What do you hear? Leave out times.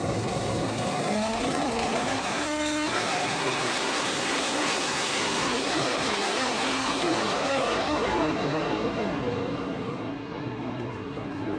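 Drag-race cars' engines revving hard and accelerating down the strip, their pitch climbing and dropping back again and again through the gear changes, with a few abrupt jumps between runs.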